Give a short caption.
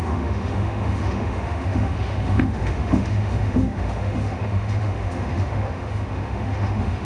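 Sapporo streetcar A1100 'Sirius' low-floor tram running, heard from inside the car: a steady low rumble of the running gear with scattered clicks from the wheels on the rails.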